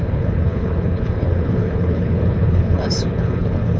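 Steady low rumble of road and engine noise inside a car's cabin while it cruises at highway speed.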